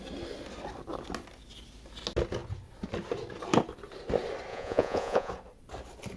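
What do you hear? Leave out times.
Hard plastic toy dollhouse handled by hand: scattered clicks and knocks of plastic, with light rustling and crinkling between them.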